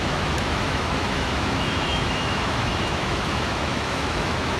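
Steady heavy rain falling over a city, with a low rumble of distant traffic underneath and a faint high whistle near the middle.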